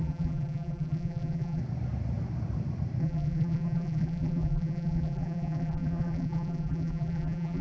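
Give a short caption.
CSX coal train's loaded coal cars rolling past, a steady low rumble of wheels on the rails.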